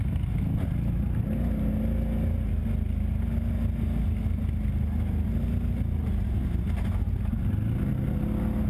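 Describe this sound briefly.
ATV engine running steadily under throttle while riding a trail, its pitch rising and falling a little with the throttle.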